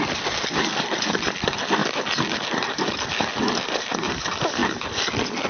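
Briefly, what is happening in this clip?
Horse walking up a steep dirt and grass slope, hooves thudding in an uneven rhythm with grass brushing against its legs.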